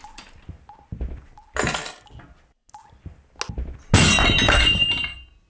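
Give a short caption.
A loud bang, a few scattered knocks and thuds.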